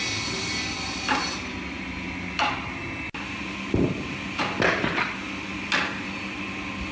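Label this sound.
knocking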